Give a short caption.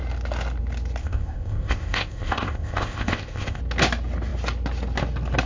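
Crinkling and rustling of a diamond painting kit's packaging being handled on a table, with many small clicks and taps.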